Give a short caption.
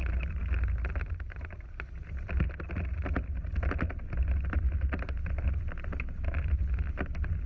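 Wind buffeting the microphone in a deep, gusting rumble over water rushing and splashing past the hulls of a NACRA 5.0 beach catamaran under sail.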